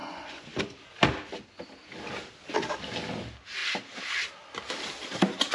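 Hard plastic lid and body of a portable 12-volt compressor fridge-freezer being handled: a few sharp knocks, and a scraping, rubbing stretch in the middle as the lid is worked and the unit is shifted on the table.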